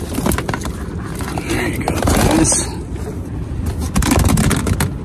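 Plastic gear being handled and packed: a hard plastic bait box and its perforated tray knock and clatter, with a rustling slide about one and a half seconds in. A burst of clattering follows about three and a half seconds in, then a single knock near the end.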